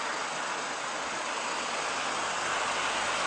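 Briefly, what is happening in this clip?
Jet airliner's twin engines at takeoff thrust during the takeoff roll, heard from behind.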